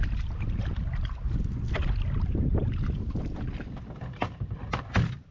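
Wind buffeting the microphone with choppy water splashing against a canoe. About four seconds in, the wind drops and several sharp plastic clicks and knocks follow as a plastic tackle box's latches are snapped open and the lid lifted.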